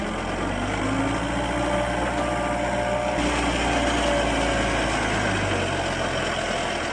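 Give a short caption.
Deutz-Fahr Agrovector 25.5 telehandler's diesel engine running while it handles a wrapped bale.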